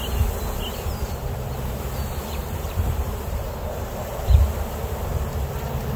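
Honey bees buzzing as a package of bees is shaken and poured out into a hive box, with one dull thump about four and a half seconds in.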